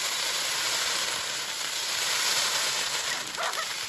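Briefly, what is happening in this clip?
Fireworks going off.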